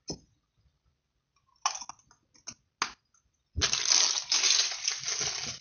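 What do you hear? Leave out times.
Handling of a product's clear plastic protective bag.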